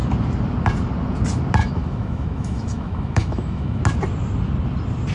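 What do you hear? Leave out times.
Basketball bouncing on a hard outdoor court.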